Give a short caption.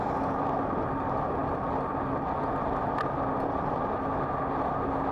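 A vehicle travelling at steady speed: a continuous engine hum under steady wind and road noise.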